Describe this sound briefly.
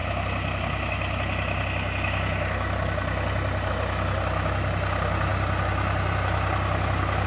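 Truck engine idling steadily, a low drone with an even pulse.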